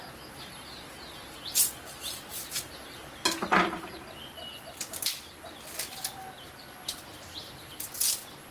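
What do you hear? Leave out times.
Fresh bamboo shoots being peeled by hand and trimmed with a large knife: irregular sharp cracks, snaps and rustles of the stiff husk sheaths tearing and being cut, two of them louder than the rest. Small birds chirp now and then in the background.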